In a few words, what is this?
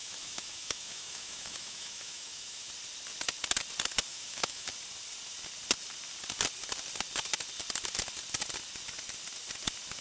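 plastic parts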